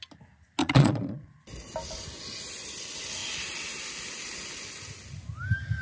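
A few knocks and clatters, then venison backstrap sizzling in a hot frying pan: a steady hiss that starts abruptly and stops about three and a half seconds later. Near the end a single whistle-like tone rises, then slowly falls.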